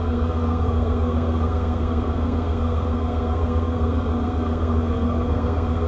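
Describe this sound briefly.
Steady low hum of a ship's machinery, with several fixed tones held over it and a faint click late on.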